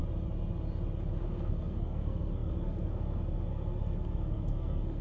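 Volvo XC90's 3.2-litre straight-six engine idling steadily at about 1,000 rpm, heard from inside the cabin as a low, even rumble.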